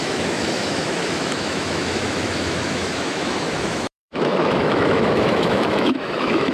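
Steady rush of fast, shallow river water over rocks. The sound cuts out for a moment about three and a half seconds in and comes back a little louder, with a few small clicks.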